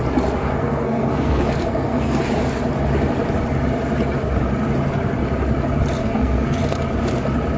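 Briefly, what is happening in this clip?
Small fishing boat under way on choppy water. Its motor runs steadily under wind and water rushing past the hull, with a few light knocks scattered through.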